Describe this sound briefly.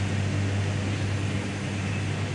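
Sausages sizzling on a gas grill over a steady burner hiss, with a constant low hum underneath and a faint tap as a sausage is turned.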